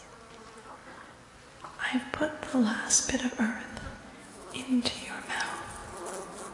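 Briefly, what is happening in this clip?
A woman whispering unintelligibly into a close microphone in short, breathy phrases with pauses between them, as a vocal soloist's part in a contemporary piece with tape.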